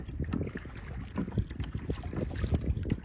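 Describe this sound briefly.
Wind buffeting the microphone on a kayak out on the water, with irregular splashing and lapping of water.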